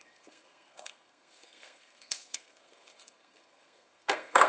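Pliers and small metal carburetor parts being handled on a workbench: a brief high squeak at the start, a few light metallic clicks, then a louder clatter near the end.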